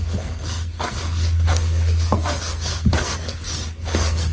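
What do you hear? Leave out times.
Oknife Beagle folding knife chopping 550 paracord into short pieces on a plywood board.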